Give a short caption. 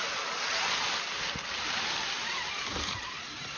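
Dry fallen leaves rustling and crackling as an RC rock crawler's tyres spin and dig through them.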